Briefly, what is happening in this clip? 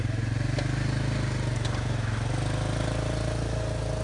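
Polaris side-by-side UTV engines idling, a steady low throb.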